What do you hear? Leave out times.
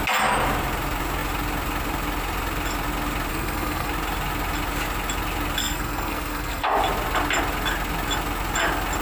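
Engine idling steadily, with a few sharp knocks as the tank is being dismantled.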